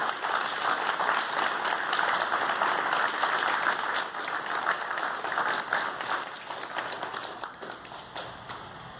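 Audience applauding, dense clapping that thins out and dies away about seven and a half seconds in.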